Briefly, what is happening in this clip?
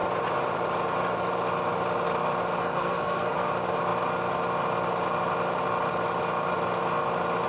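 Milling machine spindle running steadily while a twist drill bores into 4140 pre-hard steel round stock, giving a continuous machine hum and whine.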